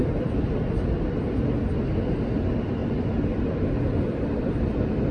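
Steady rumble of a New York City subway car running through a tunnel, heard from inside the car.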